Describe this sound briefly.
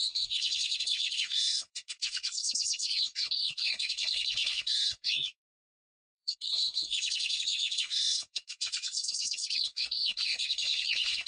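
Lined seedeater (Sporophila lineola) singing.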